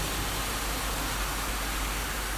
The Damned's Condoms/ in memory of Our glorious Heroes.